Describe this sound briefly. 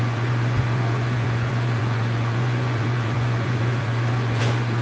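Ceiling fan running: a steady low hum with an even hiss.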